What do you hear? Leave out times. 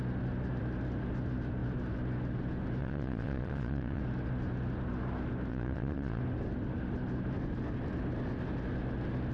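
Honda VFR1200X's V4 engine running at a steady cruising speed, holding one pitch, under steady wind and road noise.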